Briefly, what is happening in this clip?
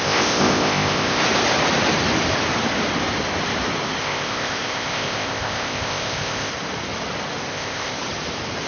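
Churning, swirling water of whirlpools in a fast current rushing steadily, with wind buffeting the microphone.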